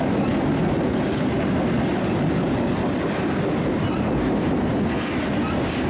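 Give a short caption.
BNSF intermodal train's cars, double-stack containers and trailers on flatcars, rolling past on curved track: a loud, steady rumble of wheels on rail.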